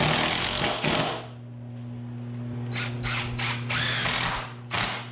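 DeWalt cordless impact driver driving screws into a wooden 2x4 brace: one long run at first, then a few short bursts as the screws are seated.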